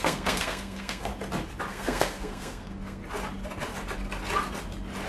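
Handling noise from a Focusrite Scarlett 18i20 rack-mount audio interface being picked up and moved about: scattered light clicks, taps and rustles, with a sharper knock near the end, over a faint steady low hum.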